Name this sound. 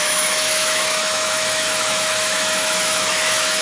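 vacuum cleaner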